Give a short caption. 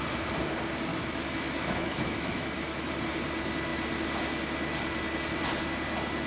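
RR5 car baler at work: its hydraulic drive runs with a steady low drone while the press compacts scrap metal in the box.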